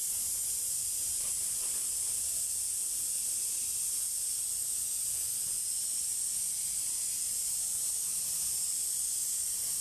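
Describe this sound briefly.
Air plasma cutter cutting through a large steel pipe: a steady, high hiss of the arc and compressed air.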